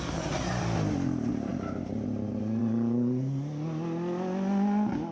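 Rally car engine running hard as the car passes. Its note drops about a second in, then climbs steadily as it accelerates away, with a quick gearshift near the end.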